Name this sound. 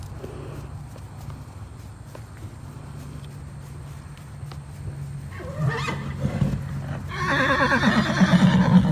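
horse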